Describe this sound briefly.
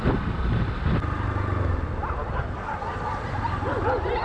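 Yamaha XTZ 250 single-cylinder motorcycle running along the road, with a steady rumble of engine and wind noise.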